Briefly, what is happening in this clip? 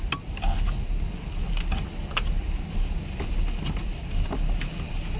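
Scattered small clicks and rattles of plastic wiring connectors and cable being handled and tucked into a car dashboard, over a steady low hum.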